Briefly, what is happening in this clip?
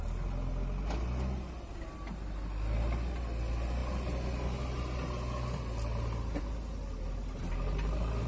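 JCB 3DX backhoe loader's diesel engine running under load as the machine works into a sand pile.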